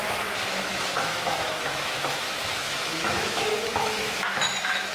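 Wooden spatula stirring chopped capsicum and onions in a hot oiled frying pan: a steady sizzle of frying with short scrapes of the spatula across the pan, the sharpest a little before the end.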